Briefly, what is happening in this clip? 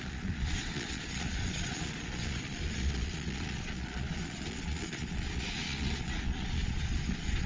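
Outdoor background noise on a walk: a steady low rumble.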